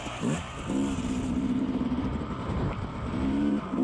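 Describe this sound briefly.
Yamaha YZ250 two-stroke dirt bike engine being ridden hard off-road, revving up and dropping back over and over as the throttle is worked through gear changes.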